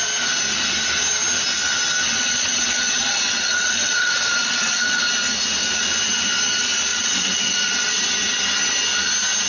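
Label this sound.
circular saw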